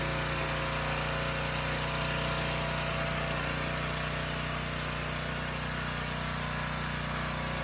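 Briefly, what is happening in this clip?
Gas pressure washer engine starting.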